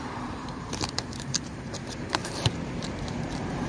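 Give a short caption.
Duct tape being peeled off a car's grille opening: a few sharp crinkles and clicks.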